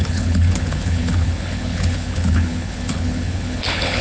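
Typing on a MacBook Pro laptop keyboard: a run of faint, irregular key clicks as a command is typed, then one louder keystroke near the end as it is entered.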